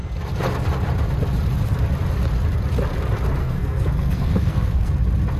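Inside a moving car's cabin: a steady low rumble of tyres and engine on a wet road, with heavy rain on the car.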